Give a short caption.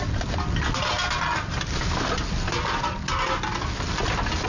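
Empty aluminium drink cans clattering and clinking as they are tipped and sorted out of a plastic bag into a bin heaped with cans, the bag rustling as it is handled.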